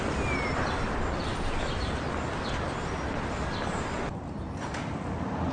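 Street ambience: a steady hiss of traffic with a few faint bird chirps. About four seconds in it cuts abruptly to a quieter, duller background.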